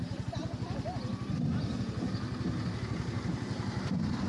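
Small motorcycle engine idling close by, a steady rapid low putter.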